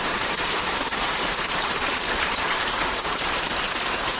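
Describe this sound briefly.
Hail and rain falling in a storm: a steady hiss dotted with many small ticks of hailstones striking.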